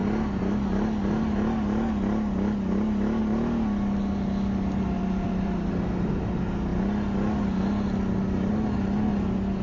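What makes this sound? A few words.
ATV engine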